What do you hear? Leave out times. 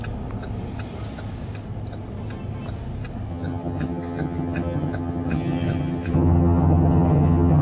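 Steady low rumble of a car's engine and road noise heard inside the cabin while driving.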